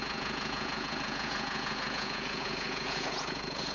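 A vehicle engine idling steadily with an even low throb, a thin steady high whine running above it.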